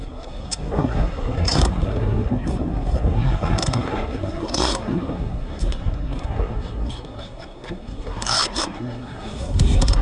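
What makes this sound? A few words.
wind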